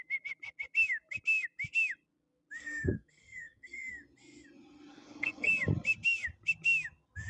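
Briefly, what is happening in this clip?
Short, high whistled notes repeated in quick runs of four to eight, each note rising and falling, with brief pauses between the runs.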